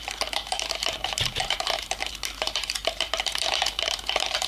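A plastic cup of non-alcoholic beer, ice cubes and mint syrup swirled by hand to mix it: a rapid run of small, irregular clicks and crackles.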